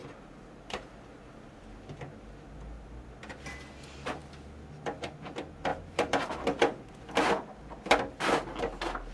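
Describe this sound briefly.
A case fan being screwed into a steel computer case: many irregular sharp clicks and taps from the screwdriver.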